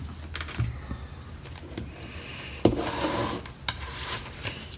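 A deck of tarot cards handled on a table: a sharp tap about three seconds in, then about a second of cards sliding and rubbing together, with a few shorter rubs after.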